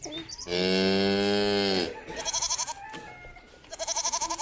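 A cow mooing once, one long low call about half a second in, followed by two short, quavering bleats near the end.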